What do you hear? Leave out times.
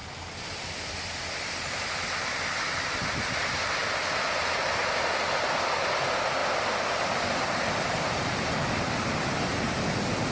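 Sea surf breaking and washing up a dark sand beach.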